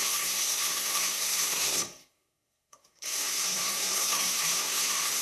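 Red cordless electric ratchet spinning the nut on a Yamaha Bruin 350's rear brake drum hub, its motor whining steadily. It runs twice for about three seconds each time: the first run stops about one and a half seconds in and the second starts about a second later.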